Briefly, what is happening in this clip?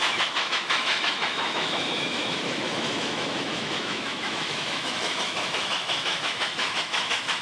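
SNCF 141 R Mikado two-cylinder steam locomotive working hard, its exhaust beating in a fast, even rhythm with a hiss of steam.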